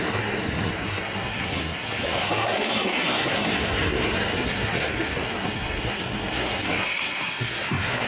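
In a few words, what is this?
waves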